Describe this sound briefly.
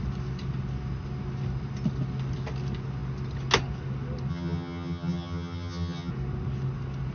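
Steady low drone inside an Airbus A330 cabin while the airliner sits parked at the gate.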